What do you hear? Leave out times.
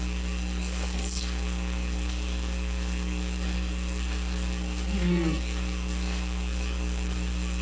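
Steady electrical mains hum with its overtones in the recording.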